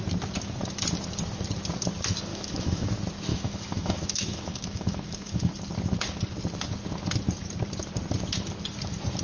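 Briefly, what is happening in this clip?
Wood fire crackling: irregular sharp pops and snaps over a low steady rumble.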